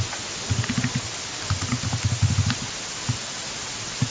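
Computer keyboard typing in several quick bursts of dull key taps, a short name being typed.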